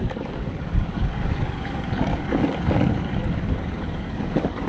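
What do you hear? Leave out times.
Wind buffeting the microphone over a steady low rumble, with irregular gusts.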